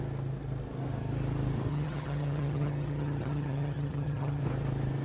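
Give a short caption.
Motorbike engine running steadily while riding.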